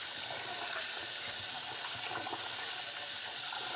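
Cold tap water running steadily from a kitchen faucet into a pot of rice, with a hand swishing the grains to rinse off the starch.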